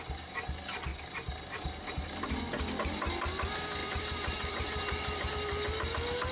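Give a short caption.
Yanmar TF 65 single-cylinder diesel engine starting up, its firing beats quickening as it picks up speed.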